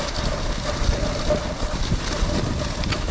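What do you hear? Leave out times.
Cross-country skis sliding along groomed classic tracks in snow, with wind rushing over the microphone: a steady hiss with a faint steady tone and a few scattered ticks.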